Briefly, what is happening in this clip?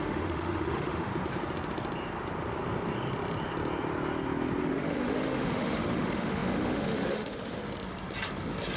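EMD diesel switcher locomotives running with a steady, pitched drone as they pull away.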